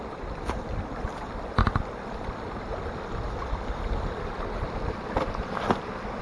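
Shallow stream running over an ice-edged rocky bed, a steady rush of water, with a few sharp clicks about one and a half seconds in and again around five and a half seconds in.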